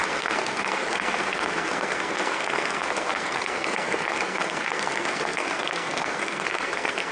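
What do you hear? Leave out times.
Audience applauding steadily: a dense, unbroken patter of hand clapping.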